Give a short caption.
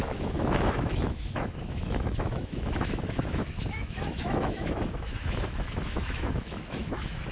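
Wind buffeting the microphone in gusts, over the wash of small surf breaking on the beach.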